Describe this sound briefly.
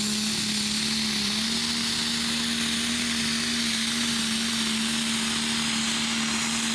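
Tractor engine pulling a sled, running hard at a steady pitch.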